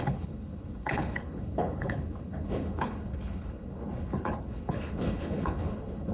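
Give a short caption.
Food sizzling in a frying pan, with the clicks of a utensil.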